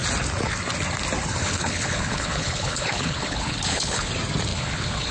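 A shallow woodland creek trickling, with a few scattered footsteps on the stony creek bed, the loudest right at the start.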